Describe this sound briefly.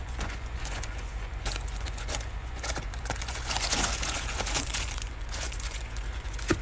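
Clear plastic bag crinkling and rustling in irregular bursts as a pair of plastic glasses is pulled out and unwrapped.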